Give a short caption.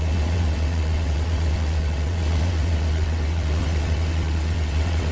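Cessna 172's piston engine and propeller droning steadily in cruise, heard from inside the cabin as a loud, even, low hum.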